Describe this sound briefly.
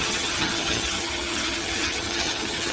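Greenworks 1.2 GPM electric pressure washer spraying, its jet of water hissing steadily against a van's wheel and body panels, with a steady hum underneath.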